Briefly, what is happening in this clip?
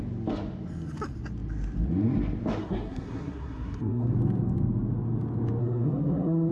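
Audi RS3's turbocharged five-cylinder engine heard from inside the cabin, pulling through the gears, its pitch rising and dropping at each shift.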